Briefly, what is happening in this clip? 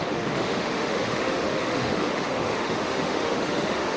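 Mountain creek water rushing steadily over rocks.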